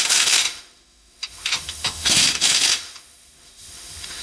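Ratchet wrench clicking in two quick bursts on a bolt of the lower front engine mount, one at the start and one about two seconds in.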